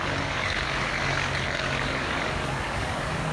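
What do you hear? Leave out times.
Steady outdoor background noise: a low rumble with hiss over it.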